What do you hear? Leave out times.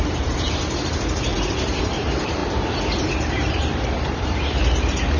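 Birds chirping now and then over a steady low rumble.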